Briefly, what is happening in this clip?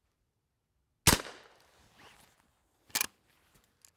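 Henry Garden Gun, a smoothbore lever-action .22 LR, firing CCI shotshells: four sharp cracks.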